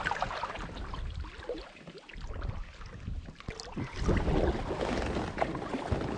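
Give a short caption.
Water lapping and splashing around an inflatable packraft as it is paddled, with wind buffeting the microphone.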